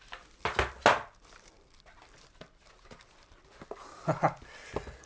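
Unboxing handling noise from a cardboard presentation box and its foam insert: sharp knocks and rustles about a second in, quieter handling, then more knocks and scraping near the end.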